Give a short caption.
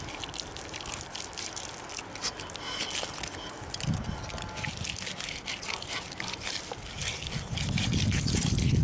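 Wet squelching and slapping of hands kneading marinade into raw ribs: many small, sharp wet clicks.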